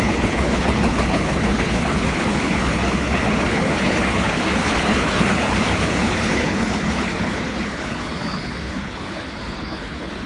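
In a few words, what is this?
electric train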